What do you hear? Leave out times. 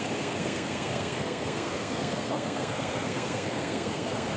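Water rushing over a series of small rocky cascades into a shallow stream: a steady, even rush with no break.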